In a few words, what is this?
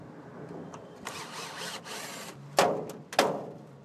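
skylight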